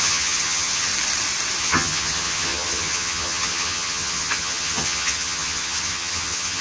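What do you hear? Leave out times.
Sliced red onions sizzling in hot oil in a non-stick frying pan, with a wooden spatula stirring and now and then clicking against the pan.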